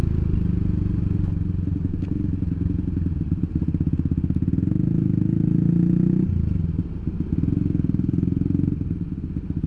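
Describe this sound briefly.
Yamaha automatic scooter's engine running while riding.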